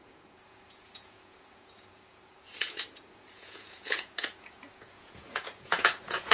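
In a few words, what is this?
clicks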